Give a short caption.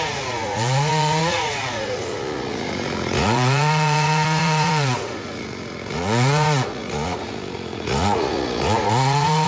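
Two-stroke chainsaw revving up and down over and over while cutting branches off a felled teak tree, with two longer held revs as it bites through wood.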